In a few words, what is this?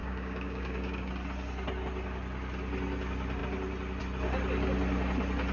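boat engine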